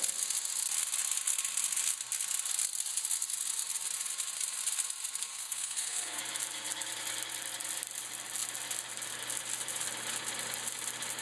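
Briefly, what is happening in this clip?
Coffee-making machinery running.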